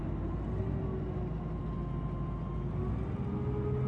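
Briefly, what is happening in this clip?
Large forklift's engine running steadily, its pitch rising and falling as it manoeuvres.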